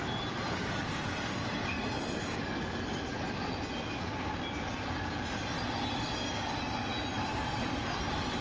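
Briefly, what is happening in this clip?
Double-stack container freight train's cars rolling past at a steady speed: a continuous rumble of steel wheels on rail, with thin steady squealing tones from wheels on the curve.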